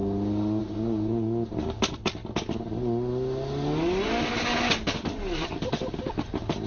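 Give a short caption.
A turbocharged car engine idling and being revved up and down several times.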